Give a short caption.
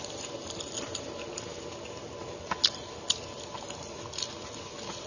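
Close-up chewing of a mouthful of rice and beef, soft and wet.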